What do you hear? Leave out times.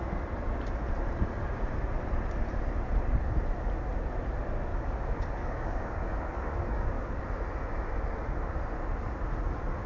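Jet airliner engines at an airport.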